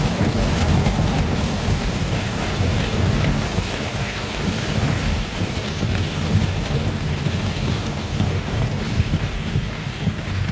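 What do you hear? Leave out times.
Heavy rain drumming on a car's roof and windshield, heard from inside the car, over a steady low rumble.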